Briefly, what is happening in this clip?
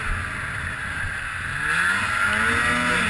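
Snowmobile engine revving up and down as the sled rides through powder.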